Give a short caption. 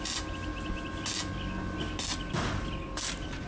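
Scattered knocks and clacks of things being handled and set down, about a dozen at uneven intervals.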